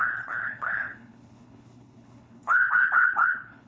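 African grey parrot giving a run of short, repeated calls: three in quick succession, a pause of over a second, then four more.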